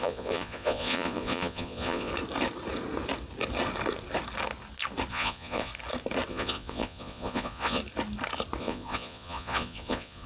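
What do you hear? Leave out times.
Close-up eating sounds.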